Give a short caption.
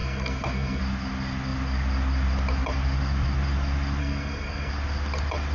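Computer mouse clicks, several of them in quick pairs like double clicks, over a steady low electrical hum and a faint high whine.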